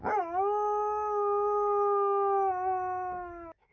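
A dog's single long howl, held at a nearly steady pitch for about three seconds, then cut off abruptly.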